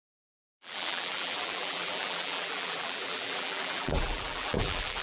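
A steady hiss, then sharp, evenly spaced knocks, about one and a half a second, starting about four seconds in.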